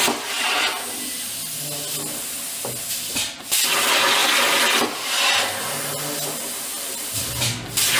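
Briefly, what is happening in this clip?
Razorcut 45CNC plasma cutter on a CNC plasma table cutting 1/16-inch steel sheet: a loud, rushing hiss of arc and air.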